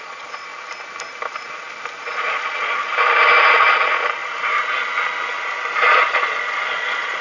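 Radio scanner hiss and static, swelling louder for about a second roughly two and a half seconds in and again briefly near the end.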